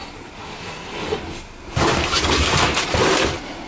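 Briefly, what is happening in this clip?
Plastic packing bags and bubble wrap crinkling and rustling in uneven bursts as they are handled and stuffed into a cardboard box.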